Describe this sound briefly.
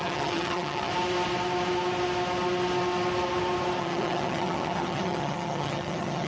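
Industrial straw shredder and its feed conveyor running under load, chopping crop straw.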